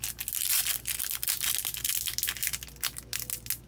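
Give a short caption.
A foil trading-card pack wrapper being torn open and crinkled in the hands.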